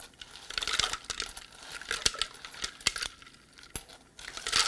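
Crushed ice being scooped with a metal spoon from a glass bowl and dropped into a glass pitcher of lemonade: rattling, clinking ice against glass and spoon. It comes in two spells, with a short lull about three and a half seconds in.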